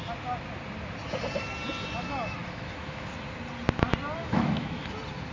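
A large herd of goats bleating, many scattered short calls over a steady din from the flock. About three and a half seconds in come three sharp clicks in quick succession, the loudest sounds here.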